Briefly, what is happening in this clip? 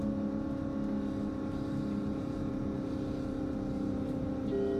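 Hess Swisstrolley 3 articulated trolleybus heard from on board.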